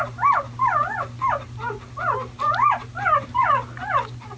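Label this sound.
puppy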